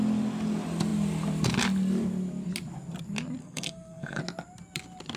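Small clicks and taps of a screwdriver and plastic phone parts being handled on a table, with one sharper tap about one and a half seconds in. A low steady hum sounds under the first half and fades out.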